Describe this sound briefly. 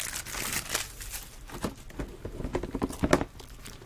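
Crinkling and rustling of plastic-wrapped first-aid packets handled close to the microphone.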